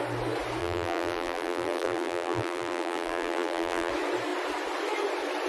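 Steady outdoor city ambience: a continuous, even wash of noise with no single event standing out.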